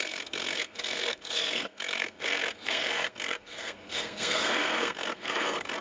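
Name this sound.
wood lathe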